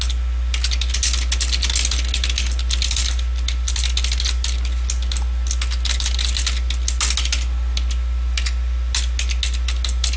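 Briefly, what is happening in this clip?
Computer keyboard being typed on: bursts of quick key clicks with short pauses between, over a steady low hum.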